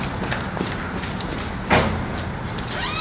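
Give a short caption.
Hurried footsteps on concrete pavement.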